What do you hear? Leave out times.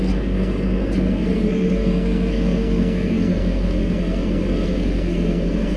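JCB 541-70 Agripro telehandler's diesel engine running steadily, heard from inside the cab, with a faint steady whine above the deep engine note.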